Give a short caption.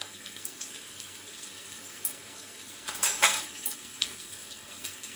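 Chicken curry boiling steadily in a metal pot, with a steel ladle clinking and scraping against the pot a few times as the freshly added millet-flour slurry is stirred in.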